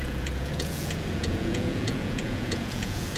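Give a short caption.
Car running in city traffic, heard from inside the cabin: a steady low engine and road hum.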